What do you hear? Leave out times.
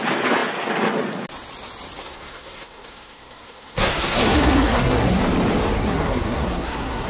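Thunderstorm with rain and thunder.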